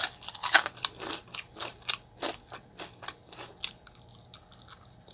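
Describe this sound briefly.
Close-miked mouth sounds of biting and chewing fries and a chicken gyro wrap.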